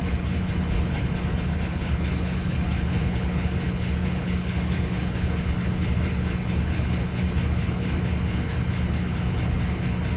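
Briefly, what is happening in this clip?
Amtrak passenger train of Superliner bilevel cars rolling past on departure and pulling away, a steady low rumble with a diesel drone that slowly eases.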